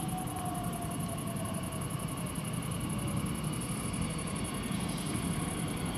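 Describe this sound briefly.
Bombardier Talent 2 (DB class 1442) electric multiple unit rolling slowly into the station.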